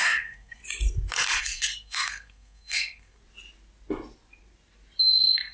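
Short clicks and rattles of a plastic TV remote being handled and its buttons pressed, followed near the end by a brief high-pitched beep.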